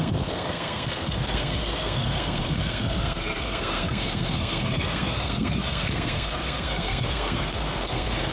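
Boiled eggs shallow-frying in hot oil in a pan, the oil sizzling steadily.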